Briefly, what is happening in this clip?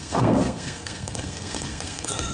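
Homemade noodles and vegetables sizzling in a wok as they are stirred, with many sharp clicks of the utensil against the wok.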